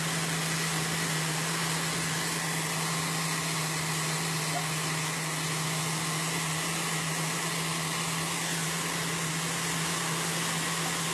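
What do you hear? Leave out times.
Hydraulic rock drill on a Hyundai 330 excavator boring into stone, with the machine's engine running.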